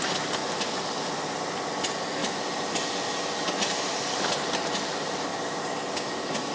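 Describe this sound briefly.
Automatic cartoning machine running, packing small carton packs into a larger carton: a steady mechanical hum and whine with frequent sharp clicks and knocks from its moving parts.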